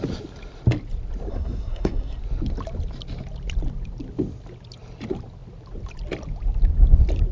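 Lake water sloshing and lapping around a camera held half-submerged at a boat's side, with small splashes and knocks. A low rumble of water against the housing swells louder near the end.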